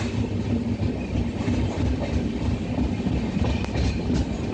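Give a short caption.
Passenger train running, heard from the open doorway of a moving coach: a steady rumble with the wheels clickety-clacking over rail joints.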